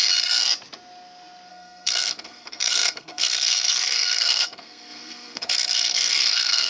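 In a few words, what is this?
dot matrix printer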